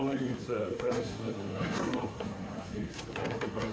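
Indistinct talk in a classroom with knocks of classroom furniture being handled, a sharp knock about two seconds in.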